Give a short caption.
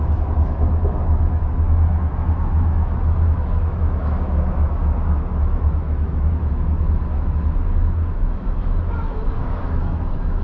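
Steady low rumble inside a moving Skyliner gondola cabin as it rides along its haul cable.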